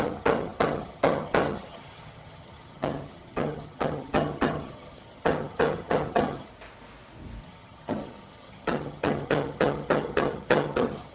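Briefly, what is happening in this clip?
Marker pen writing on a whiteboard: quick series of short strokes in several bursts, with brief pauses between them.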